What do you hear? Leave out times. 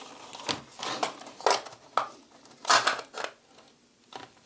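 Plastic casing of a 12V tyre-inflator air compressor being handled and pulled apart: scattered clicks, knocks and scrapes of plastic parts.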